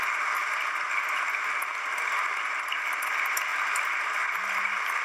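Members of Parliament applauding: steady clapping from a large standing crowd, holding at an even level throughout.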